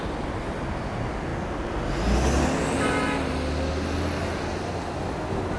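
Busy city intersection traffic with a heavy vehicle's engine pulling away nearby about one and a half seconds in: a deep rumble with a rising pitch that fades after a couple of seconds, over steady road noise.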